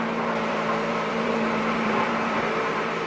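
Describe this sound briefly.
Seibu 10000 series limited express train running steadily at speed, heard from inside the passenger car: an even rumble with a steady hum.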